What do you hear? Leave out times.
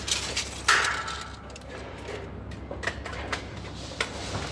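Light-gauge steel studs and track clanking and scraping as they are handled.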